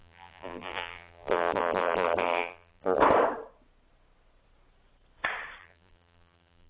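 Knife being driven into and worked along a small wooden stick: a short scrape, then a quick run of about five sharp knocks, one more knock, and a single short scrape near the end.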